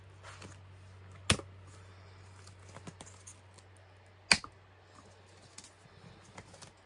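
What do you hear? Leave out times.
Clear plastic photocard sleeve pages in a ring binder being handled and turned: a string of crinkly clicks and taps.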